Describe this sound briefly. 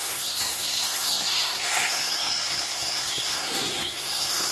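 Angle grinder grinding steel, starting suddenly and running steadily with a high whine as the disc works the metal.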